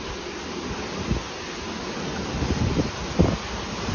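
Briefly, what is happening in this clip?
Wind blowing over the microphone.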